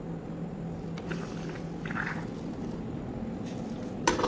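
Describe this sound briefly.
Gemilai espresso machine humming steadily, with a few sharp metal clinks.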